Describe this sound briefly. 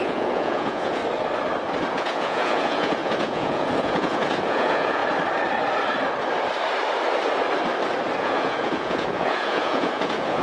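Freight train of car-carrier wagons rolling past close by, with wheels clicking over the rail joints.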